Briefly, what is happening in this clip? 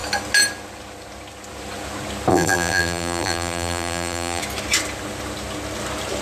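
Metal slotted spoon clinking and scraping against a metal karahi as a simmering curry is stirred.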